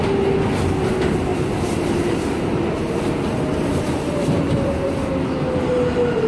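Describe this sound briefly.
R142A subway train rumbling on its rails as it brakes into a station.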